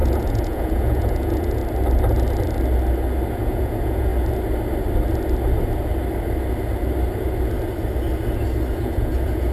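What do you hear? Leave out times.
Car engine and road noise picked up by a camera mounted outside on the hood: a steady low rumble as the car drives slowly.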